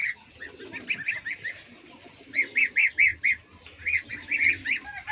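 Domestic turkey calling in quick runs of short, high notes, several a second, with a longer, fuller call near the end.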